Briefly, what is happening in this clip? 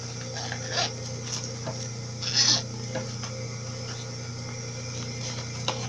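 Hands handling and folding a clear plastic and fabric bag: scattered crinkling rustles and a few sharp clicks over a steady low hum.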